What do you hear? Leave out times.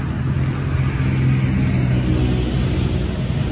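Ultrasonic fog machines running, their mist-blowing fans giving a steady low hum with airy rushing noise.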